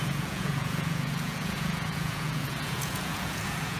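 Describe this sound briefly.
Road traffic noise: a steady hum of passing vehicles with a low, wavering engine drone.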